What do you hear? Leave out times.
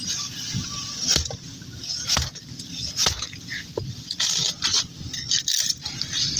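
Small objects being handled: irregular sharp clicks, clinks and knocks, with scraping and rustling between them.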